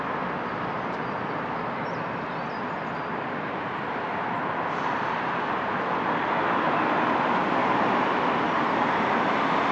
Queens University, Belfast, UK - Queen’s University Belfast
Recording of vehicles, pedestrian cross lights, pedestrians, and distant passer-by chatter.